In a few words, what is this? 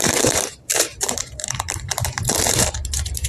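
plastic packet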